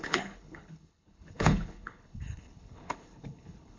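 A back door being opened: a few clunks and knocks from its handle and latch, the loudest about one and a half seconds in.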